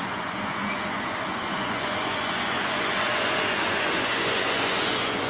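A steady engine drone, swelling a little in the middle, with faint sharp ticks over it from Eurasian tree sparrows pecking millet seed from a hand.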